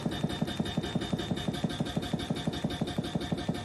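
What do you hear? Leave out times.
Hydraulic breaker hammer on a Caterpillar excavator pounding rock.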